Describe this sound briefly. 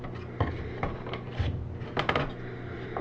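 Light wooden clicks, knocks and rubbing as a glued wooden divider is worked into its slots in a small wooden box by hand.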